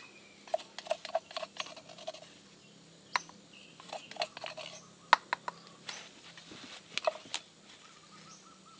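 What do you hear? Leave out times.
Wooden pestle pounding spices in a bamboo-tube mortar.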